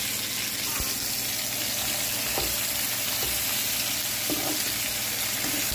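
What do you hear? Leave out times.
Beef short ribs sizzling steadily in a hot nonstick frying pan, with a few light clicks and knocks as the meat is handled in the pan.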